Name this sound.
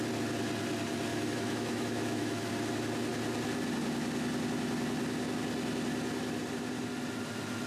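car engine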